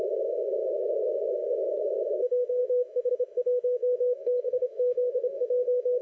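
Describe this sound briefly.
Morse code (CW) reception on a shortwave transceiver on the 30-metre band, heard through a narrow CW filter.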